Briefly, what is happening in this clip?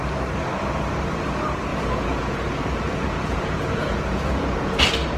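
Articulated Nova Bus city bus passing and pulling away, a steady low drone of engine and road noise mixed with street traffic.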